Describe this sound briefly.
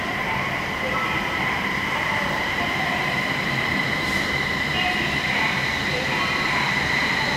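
Kobe Subway 5000 series linear-motor train pulling into the station. A steady high whine from its drive rises slowly in level over the running noise as it approaches.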